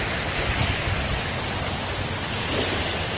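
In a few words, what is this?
waves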